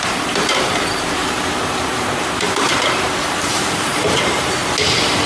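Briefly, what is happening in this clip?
Aerosol can filling line running: a steady machine hum, broken by irregular sharp metallic clinks and knocks as the metal aerosol cans jostle against each other and the guides on the conveyor.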